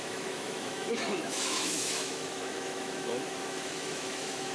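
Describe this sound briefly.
Machine-shop noise from a running CNC lathe: a loud steady hum with several held whining tones.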